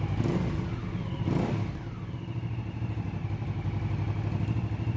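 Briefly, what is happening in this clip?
Hyosung GV650 Aviator's V-twin engine running steadily, with a handful of short sharp bursts along the way.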